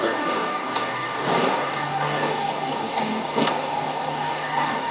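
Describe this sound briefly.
Machinery running steadily while chopped straw moves through it, with a constant hum and scattered knocks and rattles.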